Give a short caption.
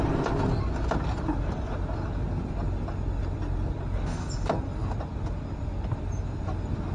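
Semi truck's engine running with a steady low rumble.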